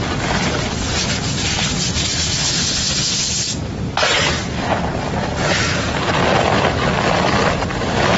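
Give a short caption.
Powdered scouring cleanser squeezed, crumbled and rubbed between hands in a plastic tub: faint soft scratching and crunching as clumps break and fall back into the powder.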